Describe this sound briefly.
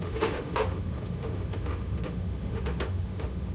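Irregular light clicks and taps of small letter pieces being handled while the next letter is searched for, over a low steady room hum.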